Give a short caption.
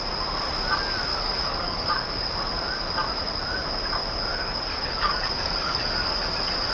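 Rural outdoor ambience.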